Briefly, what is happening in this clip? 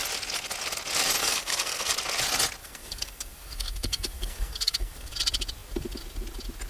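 Hand work on a diesel parking heater's metal top plate and fittings: irregular clicks, scrapes, rattles and knocks of a screwdriver and small metal hardware, with dull handling thumps.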